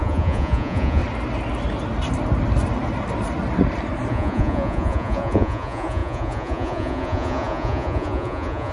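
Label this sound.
wind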